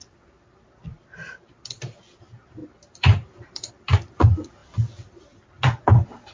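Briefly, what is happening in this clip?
Irregular sharp clicks, several with a soft thump beneath, of a computer keyboard and mouse being worked at a desk.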